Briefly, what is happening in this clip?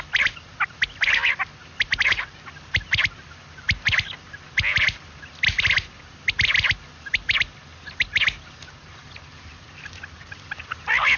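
Common quail calling: short, sharp notes repeated in runs.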